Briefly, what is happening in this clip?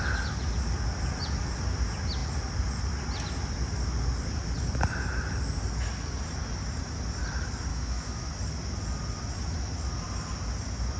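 A steady high-pitched chorus of crickets, with a few short high chirps from birds scattered through it and a steady low rumble underneath.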